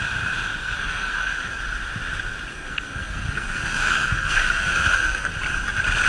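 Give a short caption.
Skis sliding and carving over groomed snow at speed, a continuous scraping rush with wind buffeting the action camera's microphone.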